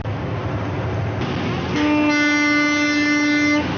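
A vehicle horn sounds once, a steady pitched blare lasting nearly two seconds, starting about one and a half seconds in. It sits over the steady hum of the bus's engine and road noise.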